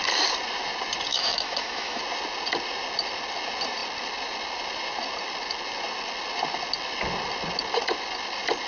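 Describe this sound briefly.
Small plastic parts bag crinkling in the hands as the hub lock's Allen head screws are worked out of it, with light clicks of the screws.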